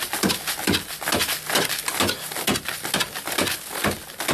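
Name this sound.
digging stick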